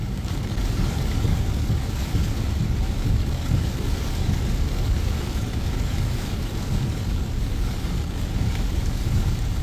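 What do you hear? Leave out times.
Heavy rain pelting a moving car's windshield and roof over the low rumble of tyres on a wet road.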